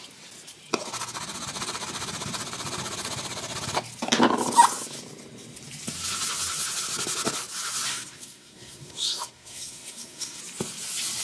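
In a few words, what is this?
rubbing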